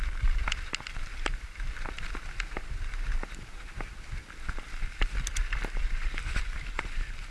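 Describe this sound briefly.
Mountain bike rolling fast over a dirt and gravel trail, heard from a camera on the bike or rider: a steady low rumble of tyres and wind on the microphone, with frequent sharp clicks and rattles as the bike jolts over bumps.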